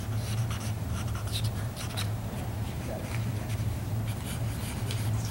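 Marker pen strokes on paper: quick, irregular scratchy squeaks as the marker is worked back and forth across the drawing board, over a steady low hum.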